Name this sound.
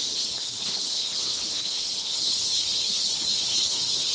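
insects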